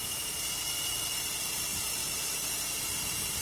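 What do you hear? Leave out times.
Homemade band sawmill running steadily on its small engine while the band blade saws lengthwise through a birch log.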